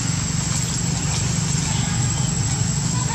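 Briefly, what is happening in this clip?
Outdoor ambience: a steady low rumble under a thin, steady high-pitched whine.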